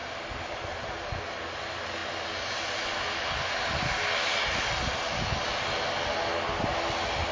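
The ATR 72-500's twin Pratt & Whitney PW127 turboprop engines and propellers running as the airliner rolls along the ground. The propeller noise swells about four seconds in, then holds steady.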